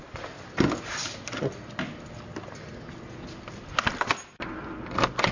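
Keys jangling on a ring, with sharp clicks and clacks as a door is opened and shut and a key is turned in a deadbolt lock; the loudest clicks come in two clusters, about four seconds in and near the end.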